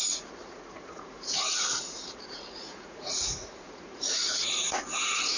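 A man breathing in and out near a chest-worn microphone, four short hissy breaths about a second and a half apart, with one sharp click near the end.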